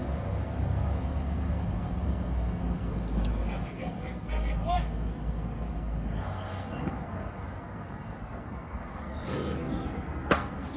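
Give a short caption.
Open-air field ambience with a steady low rumble and faint voices of players calling in the distance.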